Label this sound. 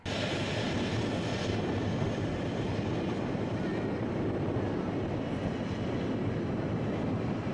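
jet engine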